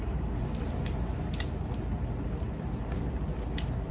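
A person chewing fried chicken close to the microphone, with a few short wet mouth clicks over a steady low hum.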